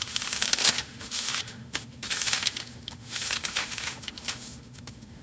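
Paper pages of a spiral-bound notebook being turned and handled, rustling and crinkling in several short bouts.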